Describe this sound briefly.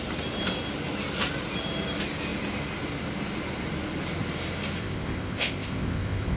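Inside a LiAZ city bus.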